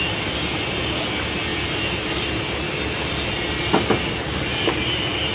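Steady background rumble with a high hiss, and a couple of sharp clicks about four seconds in and one more a second later as a multimeter and its test probes are handled.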